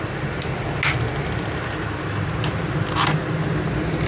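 Sharp plastic-and-metal clicks from handling the segmented flexible hose arms and alligator clips of a helping-hand soldering stand: one loud snap about a second in and a softer click about three seconds in, over a faint steady hum.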